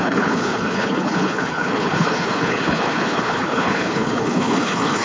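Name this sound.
freight train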